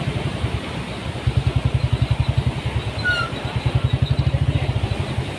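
Royal Enfield Bullet motorcycle's single-cylinder engine running at a steady cruise: a rapid, even thumping. The thumping eases briefly about half a second in and again near the end, over a haze of wind noise.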